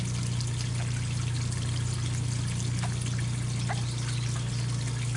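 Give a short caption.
Steady background noise with a constant low hum underneath, sounding like trickling water.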